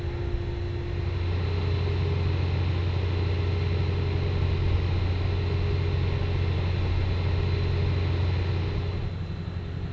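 Fire engine running steadily, a low drone with a thin steady whine above it, dropping slightly in level about nine seconds in.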